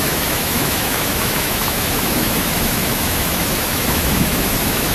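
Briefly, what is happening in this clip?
Heavy rain falling steadily, with low rumbles of thunder rolling through it.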